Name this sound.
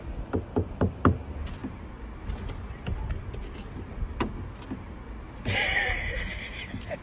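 cat, raccoon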